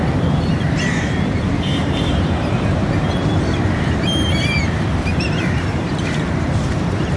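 Small birds chirping in short, quick calls, most of them about four to five seconds in, over a steady low rumble.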